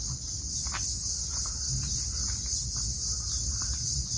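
Steady, high-pitched chorus of insects, evenly pulsing, over a low hum, with a faint click about a second in.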